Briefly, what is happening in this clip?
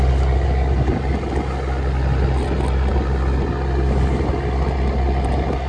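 Fishing boat's engine running steadily under way, a constant low drone over an even rushing noise.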